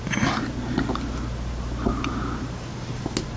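Three small sharp clicks, roughly a second apart, as steel spring bars are pressed by hand into the lugs of a Morphic M63 watch case and snap into place; the last, near the end, is the sharpest.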